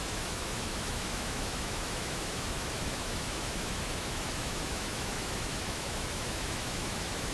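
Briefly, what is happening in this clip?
Steady, unbroken pink noise: an even hiss at a constant level, with no changes or events.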